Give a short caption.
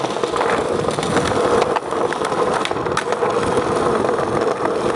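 Skateboard wheels rolling on smooth pavement, with sharp clacks of the board hitting the ground and ledges as tricks are popped and landed.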